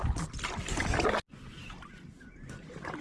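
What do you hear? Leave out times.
Kayak paddle strokes dipping into the water, with splashing and dripping.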